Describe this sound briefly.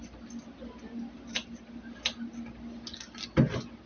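Kitchen scissors snipping while trimming raw shrimp: a series of short, sharp, irregularly spaced snips.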